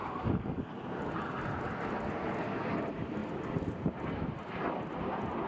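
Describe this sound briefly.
Jet noise from a Blue Angels F/A-18 Super Hornet, its two F414 turbofans, as it flies past low. The sound is a steady, dense rush with no clear rise or fall.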